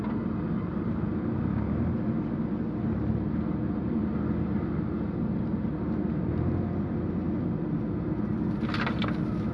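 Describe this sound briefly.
JCB 3DX backhoe loader's diesel engine running steadily while the backhoe digs.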